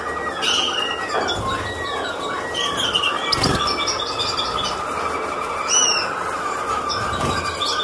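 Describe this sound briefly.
Caged finches chirping and singing.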